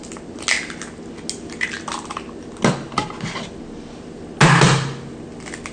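Eggs being cracked on a metal cupcake pan: a few sharp knocks of shell against metal, the loudest a quick double knock near the end, with small shell crackles and clicks between.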